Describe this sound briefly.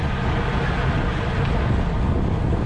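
Steady, loud wind noise on the microphone of a camera riding along at racing speed in a bicycle criterium.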